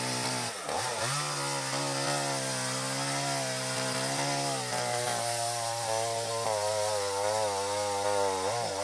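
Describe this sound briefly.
Two-stroke chainsaw running at high throttle while cutting into a coconut palm trunk.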